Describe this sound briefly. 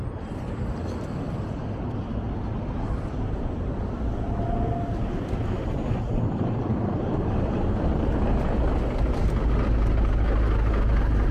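City street traffic with a steady low rumble.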